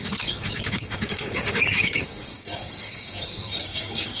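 A knife cutting into a raw green mango, a series of short crisp scraping strokes in the first two seconds. After that, small birds give a few short high chirps.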